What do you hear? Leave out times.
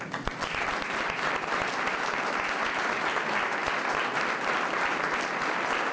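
A group of people applauding.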